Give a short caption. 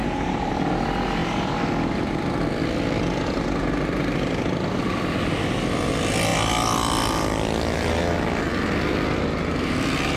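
A stream of vintage two-stroke Vespa and Lambretta scooters riding past one after another, engines running steadily, with several rising and falling engine notes as individual scooters go by.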